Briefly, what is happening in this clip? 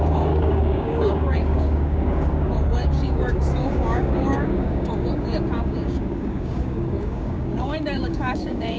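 A motor vehicle's engine rumbling close by.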